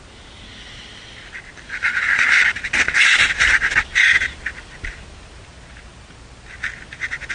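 A person crawling through a house's crawl space: scuffing and rustling on the dirt, with heavy breaths, in three loud bursts about one and a half to four and a half seconds in, then fainter scuffs near the end.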